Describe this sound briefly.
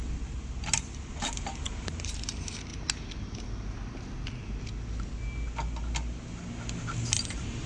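Keys jangling, with repeated sharp metallic clicks and clinks as they are handled, over a steady low rumble of motor traffic.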